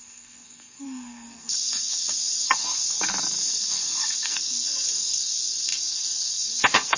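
Steady high-pitched chorus of insects, jumping abruptly louder and fuller about one and a half seconds in; a few sharp clicks and knocks near the end.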